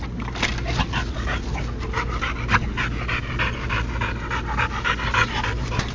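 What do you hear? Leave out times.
Blue pit bull panting hard and fast, close to the microphone, from exertion during exercise.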